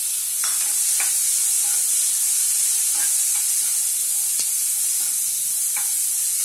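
Black-eyed peas and onions frying in hot oil in a nonstick kadai, sizzling steadily while they are stirred, with a few light clicks and scrapes of the stirring utensil against the pan. The sizzle drops off just before the end.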